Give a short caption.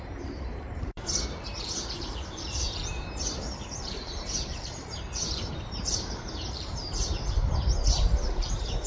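Several small birds chirping and singing.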